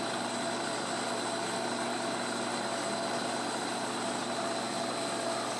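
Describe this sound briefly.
Reef aquarium equipment running: a steady mechanical hum with a constant high whine over an even hiss, unchanging throughout.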